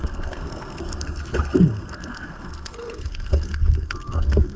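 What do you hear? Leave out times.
Muffled underwater sound of a diver moving along a reef: water noise with gurgling and short gliding bubble sounds, and many scattered sharp clicks.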